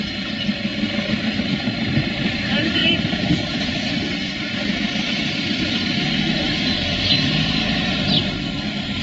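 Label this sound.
diesel train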